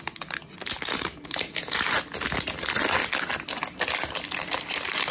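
Foil wrapper of a Donruss football card pack crinkling and tearing as it is pulled open by hand, in irregular crackles that grow busier about a second in.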